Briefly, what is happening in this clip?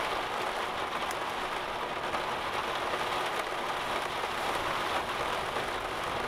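Heavy storm rain beating steadily on a van's roof and windscreen, heard from inside the van.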